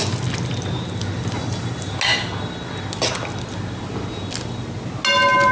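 A spoon stirring thick curry in a metal pan: faint wet stirring with a couple of light clicks. Then, about four and a half seconds in, a sharp clink of the spoon against the pan that rings on with several clear tones.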